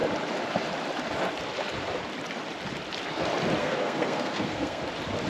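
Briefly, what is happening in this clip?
Sea waves surging and washing against a rocky cliff shore, swelling louder a few times, with wind buffeting the microphone.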